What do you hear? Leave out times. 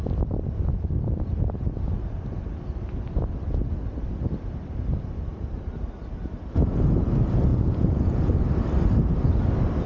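Wind buffeting the microphone of a helmet-mounted camera on a moving bicycle, a loud steady low rumble.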